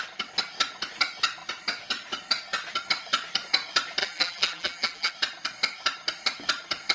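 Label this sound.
pneumatic circular saw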